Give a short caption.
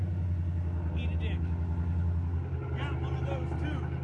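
Ford F-150 SVT Raptor's V8 engine starting: a short burst of cranking.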